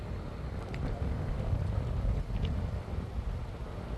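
Steady low rumble of a car driving on a paved road: road and wind noise, with a few faint ticks.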